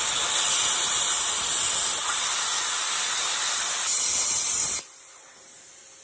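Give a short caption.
Electric arc welding on a steel plate.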